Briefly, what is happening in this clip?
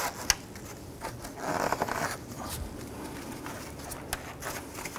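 Plastic and chrome grille trim being handled and pressed onto a plastic grille by gloved hands: scattered light clicks as tabs are pushed in.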